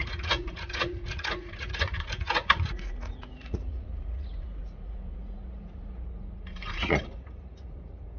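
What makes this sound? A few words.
impact wrench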